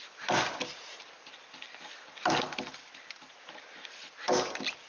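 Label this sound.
wood chopping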